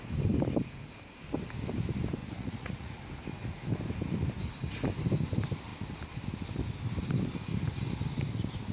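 Outdoor ambience made up of an uneven low rumble that rises and falls without a rhythm, with faint, thin, high insect chirring above it.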